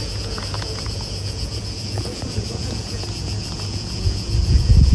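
Insects outdoors making a steady, unbroken high-pitched buzz. A short low rumble swells up about four and a half seconds in.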